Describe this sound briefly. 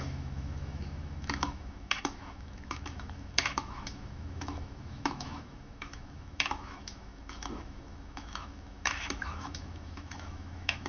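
Irregular sharp clicks and taps of a wire-mesh strainer knocking against the pot while scooping food out of hot water, over a low hum.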